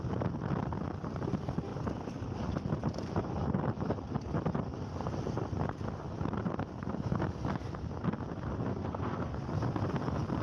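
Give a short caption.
Wind buffeting the microphone of a moving motorcycle, with engine and road noise beneath it; a loud, steady rush.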